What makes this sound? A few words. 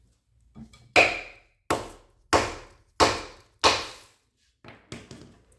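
hammer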